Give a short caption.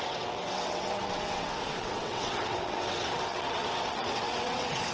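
Several demolition derby cars' engines revving at once, their pitches rising and falling over one another.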